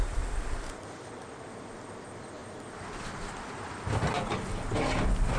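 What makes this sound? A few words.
snail shells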